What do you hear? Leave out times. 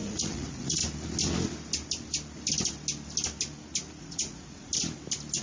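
Hummingbirds at a feeder giving many sharp, high chip calls in quick, irregular runs throughout.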